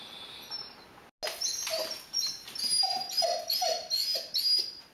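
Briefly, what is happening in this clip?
Rhodesian Ridgeback whining in high, squeaky tones.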